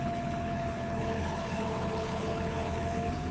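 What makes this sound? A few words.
tractor engine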